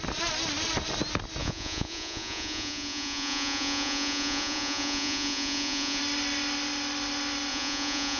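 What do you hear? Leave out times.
Onboard sound of a radio-controlled model aircraft's motor and propellers.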